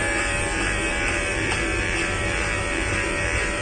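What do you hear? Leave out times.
Electric hair clippers running with a steady buzz while being passed through hair on the head.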